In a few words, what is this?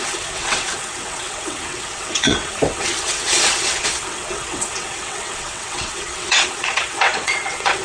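dishes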